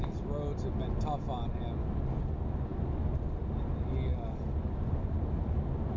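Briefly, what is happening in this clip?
Steady road and engine noise heard from inside a vehicle cruising at highway speed, a constant low rumble, with a few faint voice-like sounds and light clicks mixed in.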